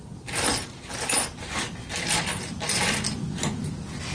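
Light metallic clinks and rattles of small hardware being handled, about two a second and irregular, as a stash of parts is searched for a replacement shaft key.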